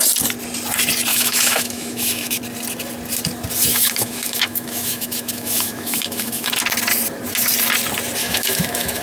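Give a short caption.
A sheet of paper being handled, bent and slid on a desk, rustling and scraping faintly in short bursts, with a few sharp taps.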